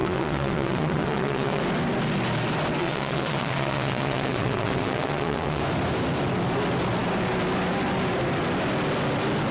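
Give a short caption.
Motor vehicle engines running continuously at a steady loud level, their pitch wavering up and down slightly, under a constant noisy wash of sound.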